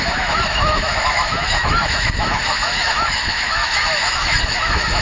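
A large flock of snow geese calling overhead: a dense, continuous chorus of many overlapping high honks.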